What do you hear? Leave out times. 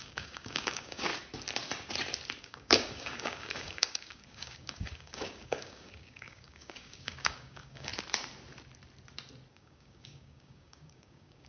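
Hands squishing and stretching a mass of sticky slime full of small mixed-in bits.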